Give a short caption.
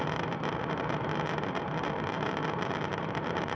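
Steady in-flight noise of a KC-135 Stratotanker heard inside the boom operator's pod: rushing airflow over the fuselage and a continuous engine drone.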